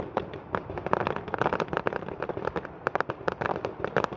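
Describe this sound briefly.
Fireworks display going off without pause: dense crackling and popping of many shells bursting.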